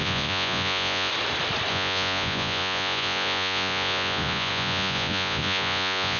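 Heavy monsoon rain pouring down, a dense steady hiss of rain on the ground and roofs, with scattered short low thumps.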